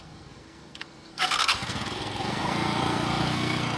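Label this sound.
motorcycle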